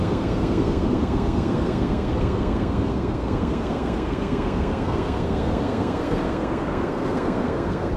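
Ocean surf washing onto a beach, a steady rushing noise, with wind on the microphone.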